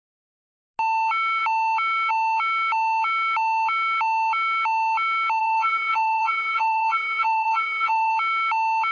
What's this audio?
Hi-Low Sound 1
Siren, Alarm, Emergency